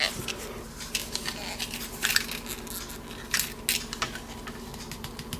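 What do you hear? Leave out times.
Leather lighter pouch with a metal Zippo lighter inside being handled: faint leather rubbing and scratching with scattered small clicks, as the lighter is worked into the very snug, stiff new leather.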